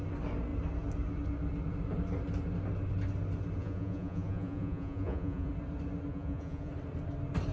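1990s ZREMB passenger lift travelling in its shaft: a steady hum and rumble from the car and its drive, with a few faint clicks and a brief louder clatter about seven seconds in.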